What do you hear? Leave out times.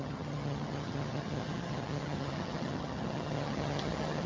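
Steady outdoor background noise: an even rush with a low hum underneath.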